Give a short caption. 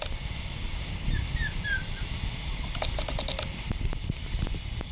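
Schnauzer puppy moving about on a tile floor.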